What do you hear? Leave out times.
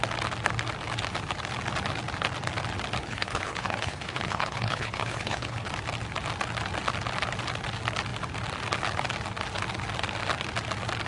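Rain hitting an umbrella held over the microphone: a dense, steady run of small drop impacts, with a low steady hum underneath.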